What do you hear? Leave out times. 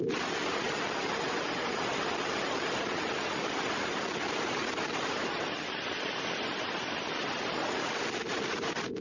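Ingersoll Rand 12/235 portable air compressor running on its Cummins QSL-9 diesel engine, with a loud, steady rush of air as it discharges compressed air.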